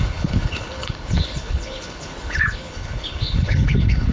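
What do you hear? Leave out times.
Birds chirping and peeping in short scattered calls, some in quick high trills.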